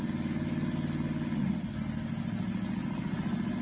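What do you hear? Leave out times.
Twin-turbocharged Ford 4.6 two-valve V8 in a Mustang GT running on a chassis dyno.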